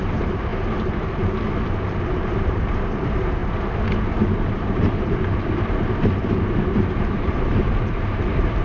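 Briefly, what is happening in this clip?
Steady rush of wind on the action camera's microphone, with tyre and road rumble, from a bike rolling downhill on a paved mountain road.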